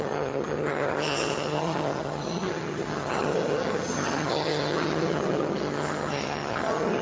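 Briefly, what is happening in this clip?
Table tennis ball repeatedly clicking off bats and the table during rallies, with people talking in the hall.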